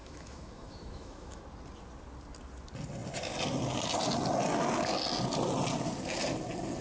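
Skateboard wheels rolling over asphalt as a rider passes close by: a rough rolling rumble with clacks, starting about two and a half seconds in, loudest in the middle and cutting off suddenly at the end. Before it, only faint background noise.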